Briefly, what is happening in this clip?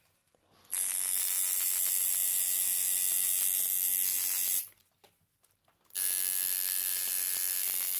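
Coil tattoo machine buzzing steadily as it drives the needle into skin.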